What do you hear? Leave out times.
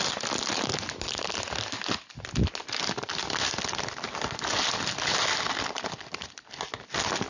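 Plastic wrapper of a Shin Ramyun instant noodle packet crinkling and crackling loudly as it is handled and torn open with the teeth.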